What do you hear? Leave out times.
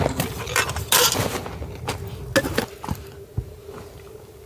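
Rummaging through a hiking backpack.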